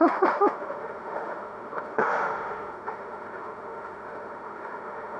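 A man's short laugh, then a faint steady background hiss with one sudden brief sound about one and a half seconds in.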